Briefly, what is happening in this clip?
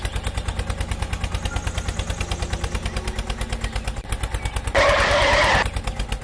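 Tractor engine sound idling with a fast, even put-put.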